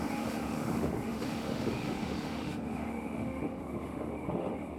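Rába 245 tractor's six-cylinder diesel engine running steadily under load while pulling a cultivator through the soil.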